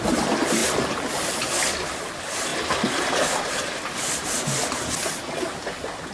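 Table knife scraping pâté across slices of bread, a run of spreading strokes.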